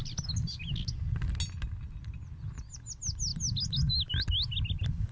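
Low churning rumble of river water and gravel stirred by a hand scooping riverbed sediment underwater, with a few sharp knocks of stones. Over it a bird sings runs of quick, high, descending chirps, most densely a little past the middle.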